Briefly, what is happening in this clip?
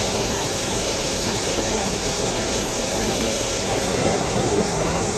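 Steady machine-hall din of running machinery and crowd voices, with a faint steady tone in it and no distinct impacts.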